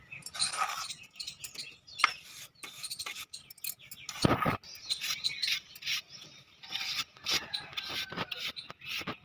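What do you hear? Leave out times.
Small steel trowel scraping and patting wet cement mortar over a newspaper-covered basket mould, as short scrapes and taps.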